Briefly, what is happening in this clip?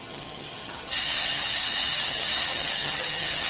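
Steady background hiss.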